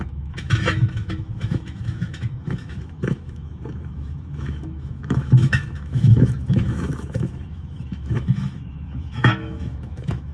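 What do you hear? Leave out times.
Steel bar of a Vevor manual tire changer clanking and scraping against a rusty truck wheel and tire as the bead is worked off.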